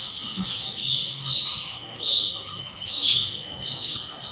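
Insects chirring: a steady high-pitched trill, with a second, lower call pulsing about twice a second.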